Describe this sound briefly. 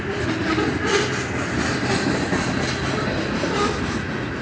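Freight cars of a mixed manifest train rolling past: a steady rumble of steel wheels on the rails, with repeated clicks as the wheels pass over rail joints.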